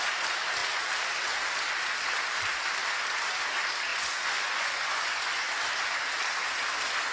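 A large audience applauding: dense, steady clapping without a break.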